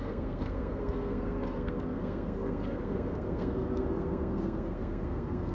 Maribor, Slovenia - one square meter: urban noise along the riverbank
construction noise and the rumble of traffic on a nearby bridge, along with the lapping riverwater, crickets, and an occasional swan, recorded from the ruins of a staircase down to the water from what is now a parking lot.. all recordings on this spot were made within a few square meters' radius.